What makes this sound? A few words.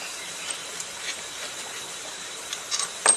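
oil pouring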